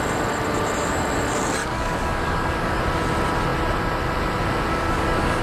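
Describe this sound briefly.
Onboard audio of a Firstar2000 RC model plane in flight: steady wind rush over the airframe mixed with the high whine of its motor and propeller.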